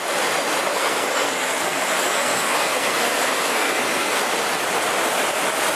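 Freight train cars rolling past close by at speed: a steady rush of steel wheels on rail.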